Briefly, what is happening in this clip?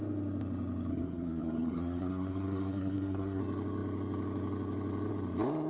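BMW E39 540i's 4.4-litre V8 blipped several times at a standstill through an aftermarket Remus exhaust. The note climbs quickly and falls back each time, with one long, slow drop to idle after the first rev.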